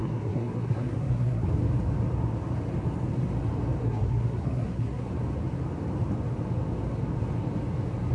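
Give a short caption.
Steady low rumble of a car driving on a wet highway, heard from inside the cabin: engine and tyre noise on the wet road.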